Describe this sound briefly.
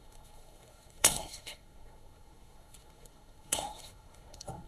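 A ladle clinking and scraping against a stainless steel pot and a ceramic bowl as soup is dished up. The clinks come at irregular moments, and a few louder ones ring briefly.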